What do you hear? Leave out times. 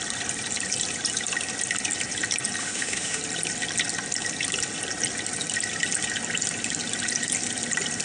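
Aquarium water trickling and bubbling steadily, dotted with many small drips and pops.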